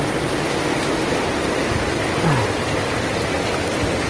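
Heavy rain pouring onto a wet, puddled concrete floor: a steady, even hiss of falling water and splashing.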